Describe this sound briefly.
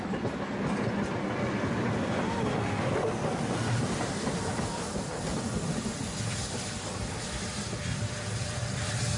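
A train rolling along the rails, its wheels clicking over the rail joints.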